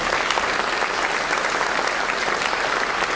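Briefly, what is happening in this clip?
Audience applauding in a large hall. It starts suddenly and goes on steadily as a dense patter of many hands clapping.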